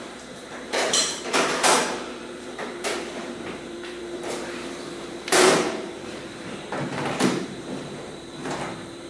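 Clacks and knocks of an X-ray imaging plate being handled: the holder on the upright chest stand is opened, and the plate is pulled out and set into the tray of an EcoRay ecoCR computed-radiography reader. There are about a dozen separate knocks, the loudest about five and a half seconds in, over a faint steady hum.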